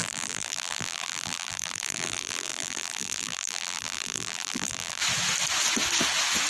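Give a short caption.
A plastic parcel pouch and its packing tape being handled and cut open, with irregular small crinkles and clicks over a steady hiss.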